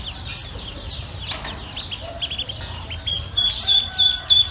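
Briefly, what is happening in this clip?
A group of Pekin ducklings peeping constantly in rapid high chirps while they swim in a metal basin of water.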